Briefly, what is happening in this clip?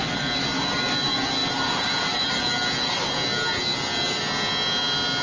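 Steady hum and high whine of a JR 221 series electric train standing at the platform, its onboard equipment running while stopped.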